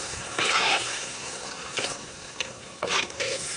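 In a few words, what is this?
stirring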